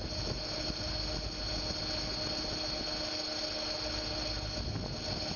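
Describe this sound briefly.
Align T-REX 550E electric RC helicopter in flight, heard from its onboard camera: a steady whine from the motor and drivetrain over rotor and wind rush.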